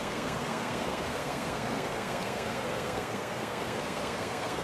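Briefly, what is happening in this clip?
Steady rush of a small river cascading over boulders in a rocky gorge.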